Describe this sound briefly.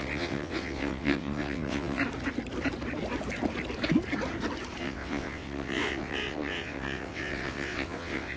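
A large flock of ducks quacking continuously, many birds calling over one another at a steady level.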